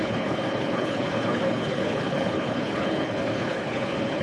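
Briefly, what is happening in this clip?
Pet grooming blow dryer running steadily: a loud, even rush of air with a constant whine in it.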